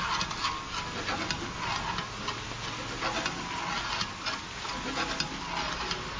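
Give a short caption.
Chips frying in hot oil, a steady sizzle broken by irregular sharp clicks and clatter, over a low rumble.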